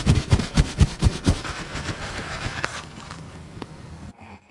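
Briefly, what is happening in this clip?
Brisk rubbing and patting of a cloth over a corgi's fur, a run of irregular scuffs and knocks.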